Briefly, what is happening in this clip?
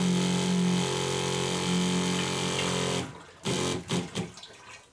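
Small electric water pump running with a steady buzzing hum as it draws water through to fill a heating loop.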